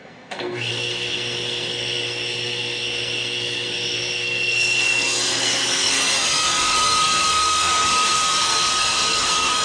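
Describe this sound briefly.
Table saw ripping a thin strip off a dark wood block: the blade runs with a steady whine over the cutting noise.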